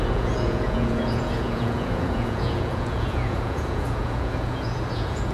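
Outdoor ambience: small birds chirping in short, scattered calls over a steady low background rumble.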